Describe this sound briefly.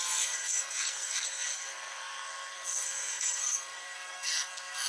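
Table saw on a combination woodworking machine cutting a pine block. The motor hums steadily while the cutting noise rises and falls as the wood is fed through the blade.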